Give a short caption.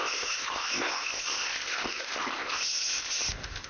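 A hooked lightning trout splashing at the water's surface as it is reeled in, in a run of short irregular splashes.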